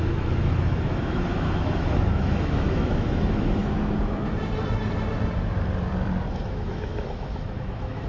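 Busy road traffic with vehicle engines running as a steady low rumble, and a short car horn toot right at the start. A brief, higher-pitched tone sounds about halfway through.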